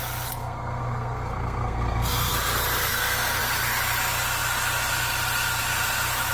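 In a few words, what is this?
airbrush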